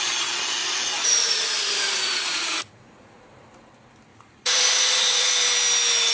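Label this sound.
power tool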